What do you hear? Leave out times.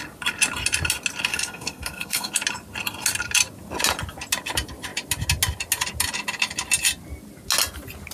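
Metallic clinks, knocks and rattles of a tinplate Mamod model traction engine being handled and set down on concrete, a string of sharp clicks with a few louder knocks.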